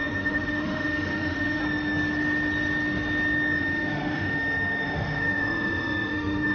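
Round-billet induction heating furnace line running: a steady industrial drone with a constant high-pitched whine over a lower hum, without pauses or knocks.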